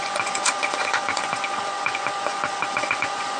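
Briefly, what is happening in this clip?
Wooden spoon stirring freshly fed sourdough starter, a thick flour-and-water dough, in a glass jar: a quiet run of irregular clicks and taps of the spoon against the jar, with soft squishing of the dough.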